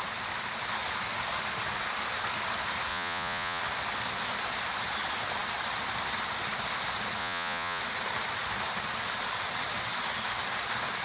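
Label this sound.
stream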